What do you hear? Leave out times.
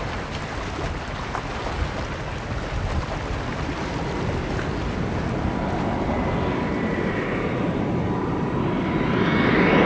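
Wind and waves.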